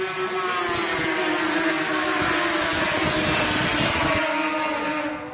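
Racing snowmobile's two-stroke engine running at high revs on the ice oval, a steady high buzz that fades away sharply near the end.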